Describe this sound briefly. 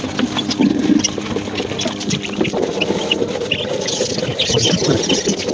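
Water splashing and pouring as plastic poultry drinkers are rinsed and handled by hand, with plastic knocking and clattering.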